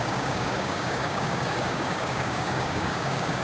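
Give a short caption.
Waterfall sliding down a steep rock face into a pool, with small cascades spilling between boulders, making a steady, even rush of water.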